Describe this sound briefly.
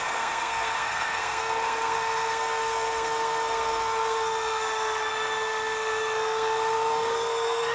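Compact trim router with a 3/8-inch round-over bit running at a steady high pitch as it rounds over the edge of a wooden board, its pitch dipping slightly now and then under the cut.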